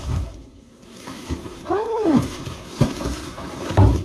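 A dog whines once, briefly, rising then falling in pitch, about two seconds in. Plastic wrapping rustles and knocks as a boxed appliance is handled, with the loudest knock near the end.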